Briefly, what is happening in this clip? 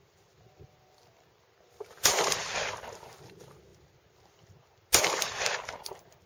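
A Sig P228 9mm pistol fired in slow, deliberate single shots.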